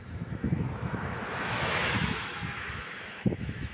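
A road vehicle passing by, its tyre and engine noise swelling to a peak about two seconds in and then fading away.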